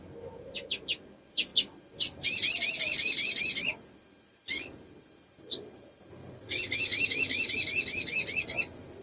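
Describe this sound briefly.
Female olive-backed sunbird calling.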